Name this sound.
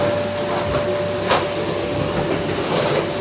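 machine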